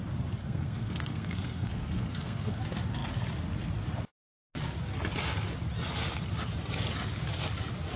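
Dry fallen leaves rustling and crackling over a steady low hiss, with a short dropout about halfway. A brief low-pitched sound, the loudest moment, comes near the end.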